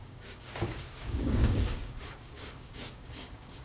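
Graphite pencil drawing on sketch paper: a run of short, faint strokes repeated evenly as sketch lines are gone over and firmed up. A soft low sound swells briefly about one and a half seconds in.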